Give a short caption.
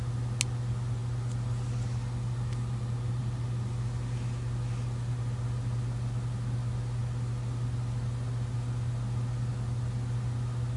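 Steady low mechanical or electrical hum at an even level.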